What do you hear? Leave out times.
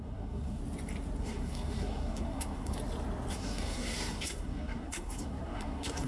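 A man chewing a mouthful of bacon burger close to the microphone: scattered wet mouth clicks and smacks over a steady low rumble inside a car cabin.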